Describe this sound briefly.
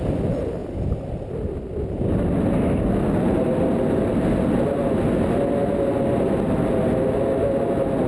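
Airflow buffeting the microphone of a camera held out in flight under a tandem paraglider.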